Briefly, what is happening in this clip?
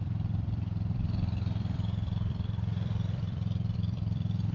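Engine of a boat coming in to shore, running at a steady low drone that grows slightly louder as it approaches.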